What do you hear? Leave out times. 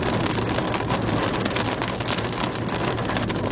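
Steady rain pattering on a moving car's windscreen and body, heard from inside the cabin, with road and tyre noise beneath.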